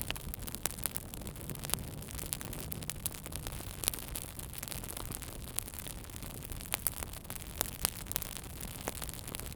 Sound effects > Other
Suburban Firepit 2025-06-14 10PM, Some Neighborhood Noise
Small fire in my backyard pit, medium sized logs, 10PM, sizzles are from juniper branches flaring. There's some random noise like cars and dogs barking in the background. Recorded with a Zoom H4n in close proximity.
H4n, outdoors, firepit, neighborhood, fire, Zoom